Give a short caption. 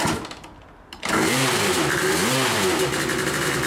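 Lambretta scooter with a Gran Turismo GT300 liquid-cooled two-stroke single being kick-started: two short coughs.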